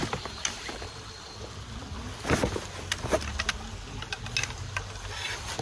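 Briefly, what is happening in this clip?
Camping gear being handled.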